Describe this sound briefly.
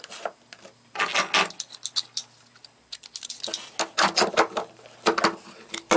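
Metal pipe fittings being handled and screwed together by hand: a galvanized elbow and a brass ball valve clinking and scraping on taped threads. The sounds come in irregular clusters.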